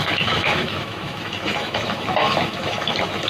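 Baby eggplants sizzling faintly in hot ghee in an iron kadai as they are scooped out with a steel ladle. A light clink of the ladle against the pan comes about two seconds in.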